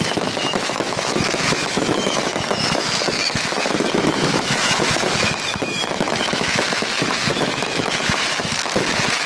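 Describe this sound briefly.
Finale of consumer firework cakes firing from several stations at once: a dense, unbroken barrage of launches, bangs and crackling breaks.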